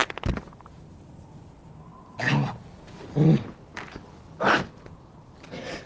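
A man straining to defecate: a short wet, spluttering fart just after the start, then four strained grunts and groans about a second apart.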